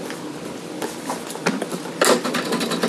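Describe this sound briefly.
Scattered light clicks and small knocks as a plastic exercise-bike pedal and a metal tool are handled and the pedal is fitted onto its steel crank arm.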